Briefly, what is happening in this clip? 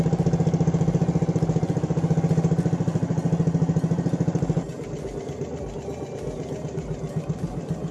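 Engine of a motorized outrigger fishing boat running steadily under way, heard from aboard, with a rapid even firing pulse.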